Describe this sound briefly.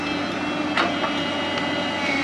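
JCB tracked excavator's diesel engine running steadily while it digs and swings, its pitch rising and falling as the engine takes and sheds load, with a few sharp knocks along the way.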